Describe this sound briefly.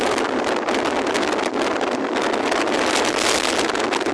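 Strong wind, a loud steady rush with a few brief louder gusts.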